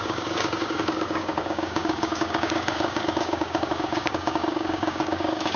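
Kawasaki KSR-II's two-stroke single-cylinder engine idling steadily through a Pro SKILL Parts aftermarket expansion chamber and silencer. It holds one even pitch, with a fast, regular patter of exhaust pulses.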